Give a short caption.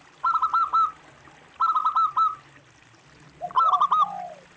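Zebra dove (perkutut) singing: repeated phrases of quick, evenly spaced staccato notes, some of them long runs of about a dozen notes, mixed with shorter, lower notes.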